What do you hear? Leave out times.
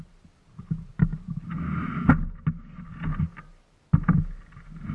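Riding noise of a bicycle on a paved path, picked up by a camera mounted on the bike: wind rush and tyre hum.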